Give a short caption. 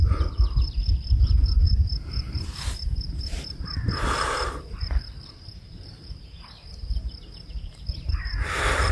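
A cricket chirping steadily in an even, high-pitched pulse train in a grassy meadow. Wind and handling rumble on the microphone.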